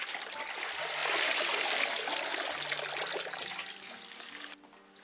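Water splashing and swishing in a metal basin as leafy mustard greens are washed by hand. It swells about a second in and cuts off shortly before the end.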